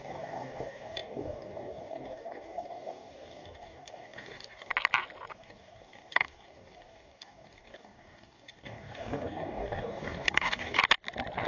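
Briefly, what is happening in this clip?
Scuba breathing heard underwater.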